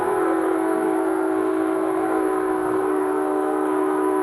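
Motors and King Kong 5045 propellers of a 230 mm FPV quadcopter (T-Motor 2206 2000 kV brushless motors on a 3S battery) whining steadily in fast low flight, heard from the onboard camera. The single whine splits into two close tones just past the halfway mark.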